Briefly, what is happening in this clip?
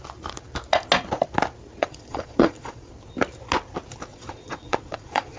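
Close-miked chewing of baked clay pot pieces coated in multani mitti: sharp, crunchy bites and chews in irregular bursts, with a few short pauses between them.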